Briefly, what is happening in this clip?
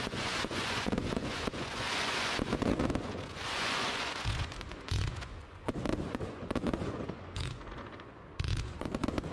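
Aerial fireworks display.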